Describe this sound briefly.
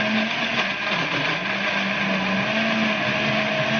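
Countertop blender running steadily at speed setting 4, its motor whirring as it purées spinach, celery, avocado and plant milk into a green shake. The motor's pitch wavers slightly with the load.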